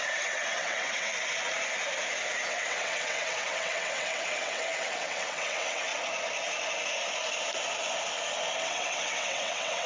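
00 gauge model train running along the garden track: a steady whirr and rail rumble, a little louder at first and then even.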